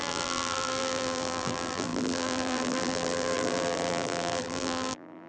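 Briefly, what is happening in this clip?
Ferrari 250 GTO's V12 engine heard from inside the cabin, pulling hard up through the gears with brief breaks at each upshift.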